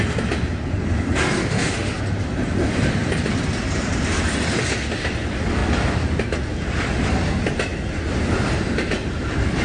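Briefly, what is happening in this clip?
Intermodal freight train rolling past close by, double-stack container cars and trailers on flatcars: a steady loud rumble of steel wheels on the rails, with clicks as the wheels cross rail joints.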